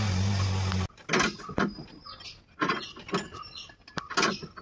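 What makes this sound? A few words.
diesel engine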